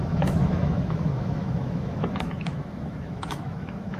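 Rough surf breaking on a rocky shore with a steady low rumble of waves and wind, and a few light clicks as a hard-plastic topwater lure and its treble hooks are handled.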